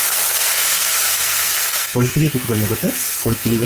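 Coconut milk sizzling as it hits hot fried onions, ash plantain and green chillies in a non-stick wok: a steady hiss that eases off about halfway through.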